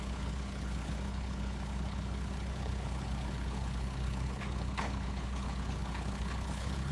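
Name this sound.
forklift engine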